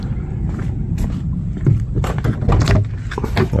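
Footsteps and handling noises, then a few clicks and a low thump as the truck's door is opened.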